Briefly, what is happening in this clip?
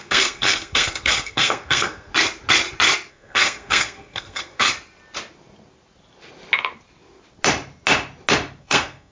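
Hand hammer striking a hot wrought-iron hammer head on a steel anvil: a few scattered blows, a pause.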